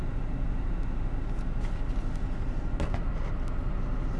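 Steady low rumble in a car's cabin, with a few light clicks and a short rustle about three seconds in as a sandwich is bitten and chewed.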